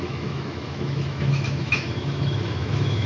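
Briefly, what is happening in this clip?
A spoon stirring boiled chickpeas in a metal kadai, with soft scraping and several sharp clinks against the pan, over a low steady hum.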